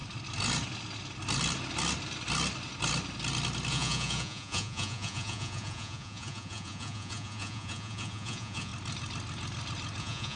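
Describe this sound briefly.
Engines of a mud-suction dredge pontoon and an excavator running steadily.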